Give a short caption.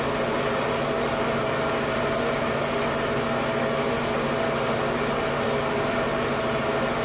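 Ceiling light-and-fan combo exhaust fan running, a steady hum over an even whoosh of air with no change.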